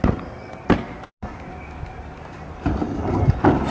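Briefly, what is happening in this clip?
Stunt scooter knocking and clattering on hard ground.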